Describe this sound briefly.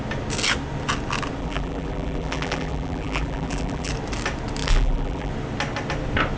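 Plastic opening pick scraping and clicking along the glued edge of a Samsung Galaxy S22 Ultra's back glass as it is pried open.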